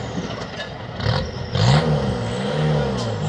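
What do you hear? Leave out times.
Off-road 4x4 buggy's engine revved hard in short repeated bursts, about eight of them, each rising and falling in pitch, with a hiss on every burst, as it works its way up a steep rock face.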